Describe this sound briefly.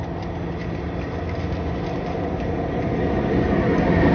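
A motor vehicle on the road close by.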